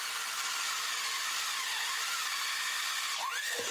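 Handheld electric drill boring through a sheet-metal can lid: the motor runs steadily and the bit grinds in the metal with a wavering whine, with a short rising sweep near the end.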